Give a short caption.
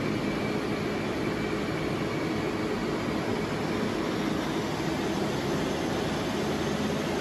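Industrial water chiller running under test.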